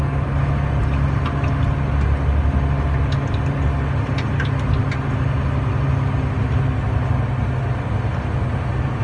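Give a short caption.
Semi-trailer truck's diesel engine running steadily as it drives over a dirt road, heard from inside the cab.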